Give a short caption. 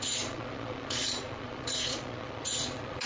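Ratchet wrench backing out the last water pump bolt on a Chevy 350 small-block.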